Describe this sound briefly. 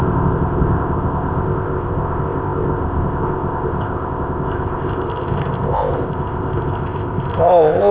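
Steady road and engine noise inside a car cruising on a highway, heard through a dashcam microphone, muffled and without high tones.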